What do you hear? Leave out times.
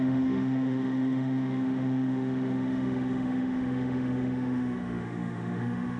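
Twin-engine L-200 Morava light propeller plane in flight, its piston engines droning.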